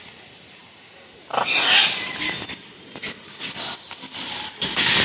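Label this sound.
parrot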